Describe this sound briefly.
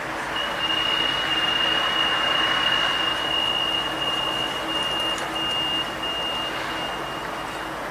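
Steady hum of a Metrolink train idling at the platform.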